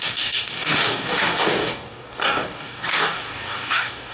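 Coin-operated water vending machine: a run of quick mechanical clicks, then several separate clunks, over a steady low hum.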